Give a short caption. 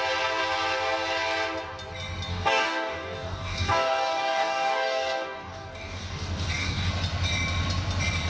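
Chesapeake & Indiana diesel freight locomotive blowing its horn for a grade crossing in the long, long, short, long pattern.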